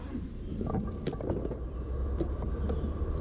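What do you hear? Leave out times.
Drain-jetter hose being tugged and handled at the drain opening.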